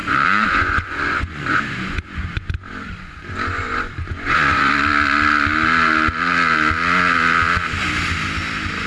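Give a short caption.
2004 Honda CRF250R's single-cylinder four-stroke engine running hard round a motocross track, revving up and dropping off again and again as the rider opens and shuts the throttle.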